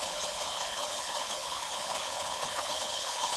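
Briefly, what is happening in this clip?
Large vertical band saw running steadily, its blade ripping lengthwise through a thick wooden slab, with a steady whine over a hiss of cutting.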